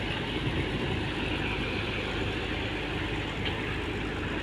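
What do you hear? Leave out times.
Boat engine running steadily with a low rumble.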